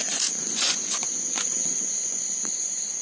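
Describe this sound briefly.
Crickets trilling steadily, one continuous high-pitched chorus.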